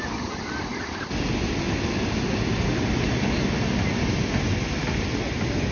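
Steady outdoor ambient noise of a wet city street, an even hiss with no clear single source. It steps up suddenly in loudness about a second in.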